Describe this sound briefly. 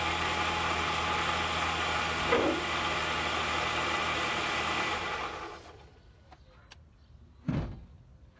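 Car engine idling steadily while the alternator charges the battery.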